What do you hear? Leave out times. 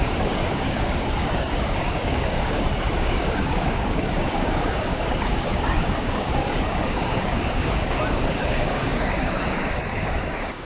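Large waterfall in heavy flow heard at close range: a loud, steady rush of falling and churning water.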